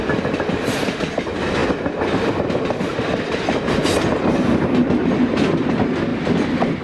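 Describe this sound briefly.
Passenger coaches of a steam excursion train rolling past at speed, steel wheels clacking over rail joints with a steady rumble and occasional sharper knocks.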